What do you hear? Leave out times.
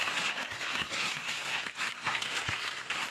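Heavy hail and rain pelting down onto the ground and roofs: a dense, steady crackling patter of many small impacts.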